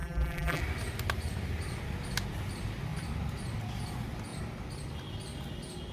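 Hard plastic parts of a toy vehicle and a screwdriver being handled: a few scattered light clicks and taps over a steady low rumble.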